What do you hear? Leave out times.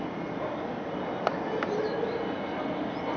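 Bird calls.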